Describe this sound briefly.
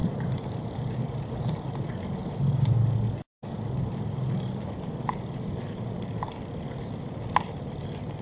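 City street ambience.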